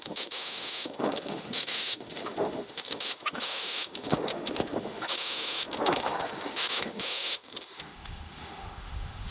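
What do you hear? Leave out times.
Hand ratchet wrench tightening the flange nuts on a fire hydrant extension.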